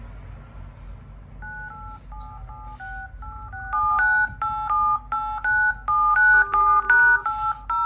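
Smartphone in-call keypad tones: a quick run of short dual-tone DTMF beeps, one per digit pressed. They are faint at first and grow louder from about three and a half seconds in.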